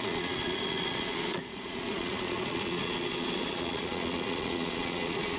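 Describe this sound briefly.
Small CNC lathe running, its spindle turning a Victorian Ash timber workpiece while a carbide insert cuts it: a steady machine whine with a hiss of cutting.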